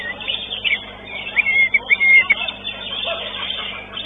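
Oriental magpie-robins (kacer) singing: short whistled notes and chattering, with a run of clear, level whistles in the middle.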